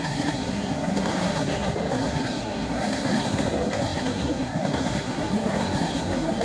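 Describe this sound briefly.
Freight train cars rolling past at speed: a loud, steady rumble of steel wheels on rail with a repeated clatter of wheels over the track.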